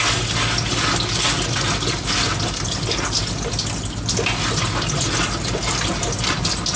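Tap water running over yellow lentils being rinsed in the sink, with small irregular clicks and splashes as they are washed.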